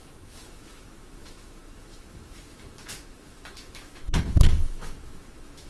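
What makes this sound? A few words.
thuds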